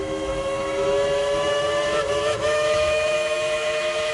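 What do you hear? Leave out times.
Steam whistle of the Dollywood Express locomotive Cinderella, blown by the engineer in long held blasts: a chord of several notes sounding together that swells and bends slightly in pitch.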